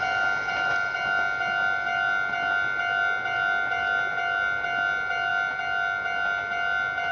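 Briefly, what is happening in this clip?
Japanese railway level-crossing warning bell ringing steadily while Meitetsu trains pass over the crossing, wheels clattering over the rail joints.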